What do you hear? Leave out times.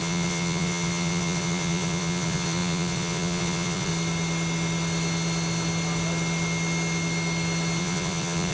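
Kitamura Mycenter 2XiF vertical mill's spindle running at 10,000 RPM, spinning free without cutting: a steady, unchanging whine at one pitch with a higher tone above it.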